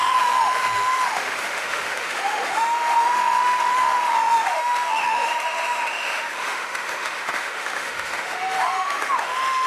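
Audience applauding, with several drawn-out high-pitched calls from the crowd rising, holding and falling over the clapping.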